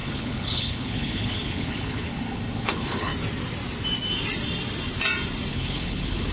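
Butter sizzling on a flat griddle under a frying gram-flour chilla, with a few short scrapes and taps of a metal spatula.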